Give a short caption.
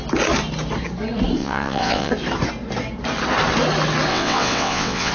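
Cardboard shipping box being ripped open by hand.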